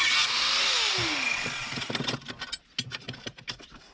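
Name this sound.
angle grinder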